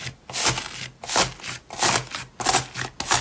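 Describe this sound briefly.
Hands pressing and kneading foam-bead slime, the beads crackling and popping in quick crisp clusters with each press.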